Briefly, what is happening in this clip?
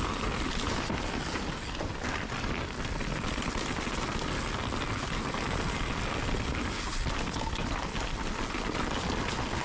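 Mountain bike riding down a snowy, rough trail: a steady rush of tyre and wind noise, with constant small rattles and knocks from the bike jolting over the ground.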